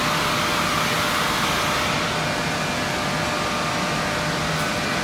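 Steady mechanical hum and hiss of a train maintenance shed, with a faint steady tone running through it.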